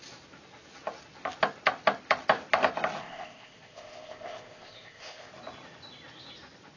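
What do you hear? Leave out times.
Kitchen knife sawing through a toasted patty melt on a wooden cutting board.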